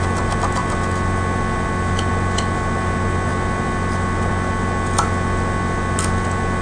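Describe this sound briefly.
Knife blade carving a small piece of wood.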